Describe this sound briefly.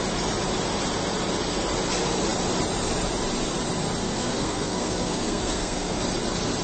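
UV laser marking machine running while it marks lettering on a glass jar: a steady, unchanging hiss with a low hum, like a cooling fan.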